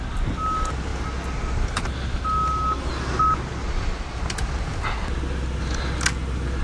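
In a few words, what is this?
backup alarm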